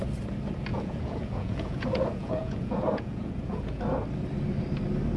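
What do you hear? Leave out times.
Vehicle engine running steadily at low speed on a rough dirt track, heard from inside the cab, with scattered knocks and rattles as it goes over the bumps.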